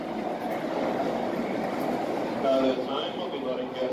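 Crowd murmur and shuffling of riders climbing out of roller coaster cars at the station platform. A nearby voice speaks over it in the last second or so.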